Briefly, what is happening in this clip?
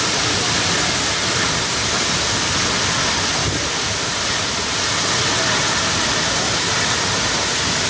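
A large waterfall in heavy flow, a steady, unbroken rush of water crashing into its plunge pool, with wind buffeting the microphone.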